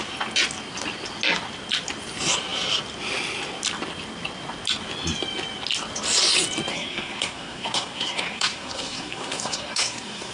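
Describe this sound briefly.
Close-miked eating sounds: chewing, biting and slurping spicy noodles and fried chicken leg, heard as many sharp, wet, irregular mouth clicks.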